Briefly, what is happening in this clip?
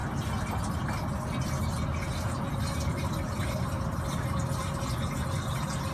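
Water swirling and splashing steadily in a homemade vortex fountain, its whirlpool draining down through a clear cylinder into the pot below.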